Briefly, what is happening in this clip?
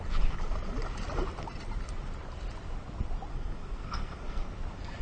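Water splashing as a hooked trout thrashes at the surface of a running river while it is played on a spinning rod and brought to the landing net.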